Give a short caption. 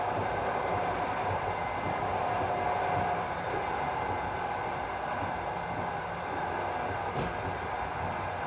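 Running noise inside a moving passenger train carriage: a steady rumble and rattle of the wheels on the track.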